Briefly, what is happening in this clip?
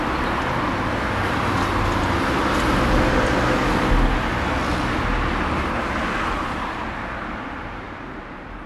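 City street ambience of passing road traffic, a steady hiss and rumble.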